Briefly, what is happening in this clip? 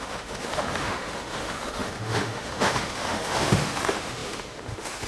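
Thin plastic carrier bag rustling and crinkling loudly while boxes of fireworks are pulled out of it.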